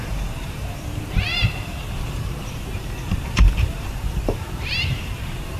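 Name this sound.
macaque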